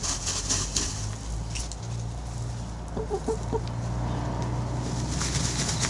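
Hens dust bathing: dry soil being scattered and wings shuffling through the dirt come in two hissing spells, near the start and again about five seconds in. A few soft clucks come between them, around three seconds in.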